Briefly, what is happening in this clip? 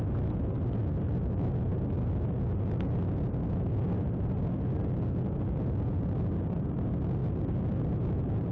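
Airliner's jet engines at takeoff thrust heard from inside the cabin, a loud steady engine and airflow noise through the takeoff and initial climb.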